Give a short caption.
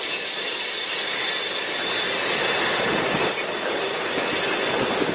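Freight train cars rolling past: steady high-pitched wheel squeal over the rumble of steel wheels on rail.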